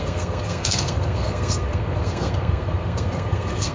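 A baby wipe rubbing over the edge of a silicone mold, with a few faint, brief scuffs.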